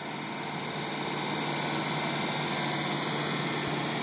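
An engine running steadily at idle, a constant low hum under an even rushing noise.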